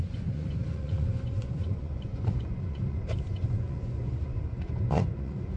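Car heard from inside the cabin while driving on a snow-covered street: a low, steady engine and road rumble, with a couple of short clicks about midway and near the end.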